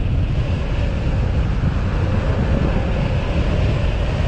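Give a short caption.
Wind rushing over the microphone of a hang glider in flight: steady buffeting wind noise.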